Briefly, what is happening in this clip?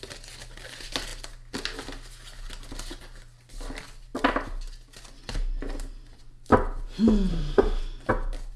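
A deck of oracle cards being shuffled and handled: a run of papery rustles and sharp card clicks.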